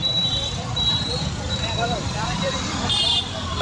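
Many motorcycles running together in a procession, a low engine rumble throughout, with crowd voices over it and short horn beeps near the start and about three seconds in.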